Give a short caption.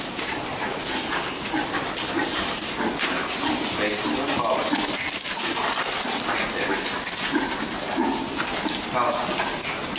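A horse's hoofbeats on the sand footing of an indoor arena as it trots and canters.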